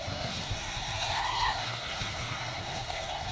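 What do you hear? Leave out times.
Brushless electric motor of a scratch-built mono RC racing boat (Surpass Hobby 3670 2260kv) whining at speed as it runs across the water.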